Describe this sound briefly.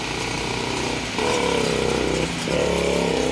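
Street traffic: the steady running of engines and tyres of passing vehicles.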